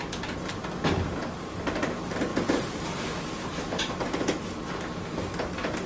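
Wood fire crackling in an open stone fireplace, with scattered sharp pops. A few duller knocks and rustles of gear being handled come about half a second in and again between one and a half and four and a half seconds in.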